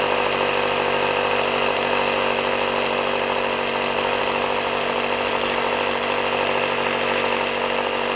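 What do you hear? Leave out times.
Air compressor running steadily, blowing air through a straw into a balloon inside a submerged bottle.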